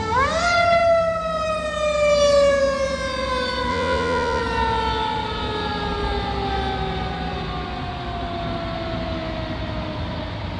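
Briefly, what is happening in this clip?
Federal Signal Q mechanical siren on a fire apparatus coasting down slowly in pitch.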